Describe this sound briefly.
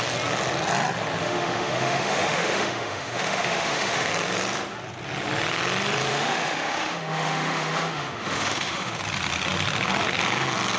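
Demolition derby full-size pickup truck engines revving hard, their pitch climbing and falling again and again.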